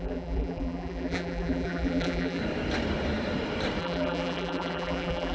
Sound effects > Vehicles
Sound recording of a tram passing by. While moving the tram travels over a unsmooth surface causing an audible thump multiple times. Recording done in Hervanta, Finland near the tram line. Sound recorded with OnePlus 13 phone. Sound was recorded to be used as data for a binary sound classifier (classifying between a tram and a car).
Finland, Public-transport, Tram